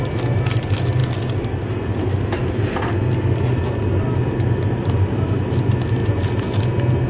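Steady low hum of a convenience store's open refrigerated display case, with light crackling of a sandwich's plastic wrapper as it is taken off the shelf and handled.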